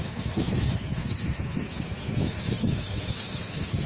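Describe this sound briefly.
Water spraying and splashing onto a boat's fiberglass deck as a steady hiss, with wind gusting on the microphone.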